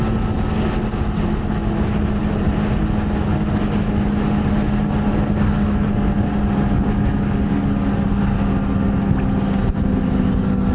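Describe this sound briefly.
Ski-Doo snowmobile engine running at steady cruising speed over a constant rush of noise.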